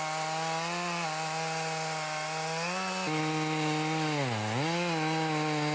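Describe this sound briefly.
Two-stroke chainsaw in a chainsaw mill ripping lengthwise through a pine log.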